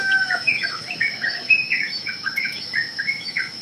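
Birds chirping in the background, short calls repeating every few tenths of a second, over a steady high-pitched whine.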